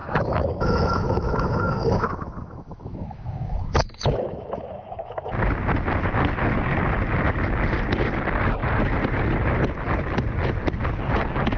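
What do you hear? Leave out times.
Kiteboard speeding over choppy water: wind buffeting the board-mounted action camera's microphone, water rushing under the board and spray hitting, with many small slaps from the chop.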